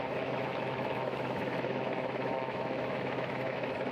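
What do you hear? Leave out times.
Royal Navy Sea King search and rescue helicopter hovering low over the water. Its rotor and twin turbines run with a loud, steady sound and several held tones that do not change in pitch.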